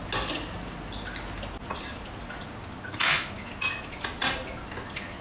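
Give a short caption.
Metal spoon clinking against a ceramic bowl, several sharp separate clinks with a brief ring.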